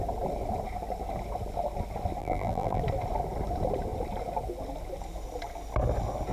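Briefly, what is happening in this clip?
Muffled underwater water noise heard through a camera housing in a submerged cage: a steady, fluctuating wash of moving water and gurgling.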